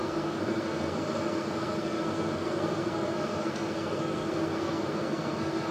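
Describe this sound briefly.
Steady whirring hum of a kitchen appliance's fan with a steady low tone.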